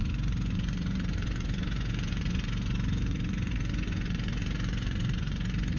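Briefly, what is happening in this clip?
Engine of a motorized outrigger boat (bangka) running steadily under way, a constant low drone with the hiss of water rushing past the hull.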